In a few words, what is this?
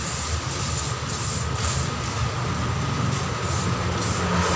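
spray paint can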